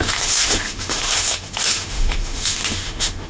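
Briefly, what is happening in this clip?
Crinkling of a chocolate bar's wrapper being handled, a run of small irregular crackles.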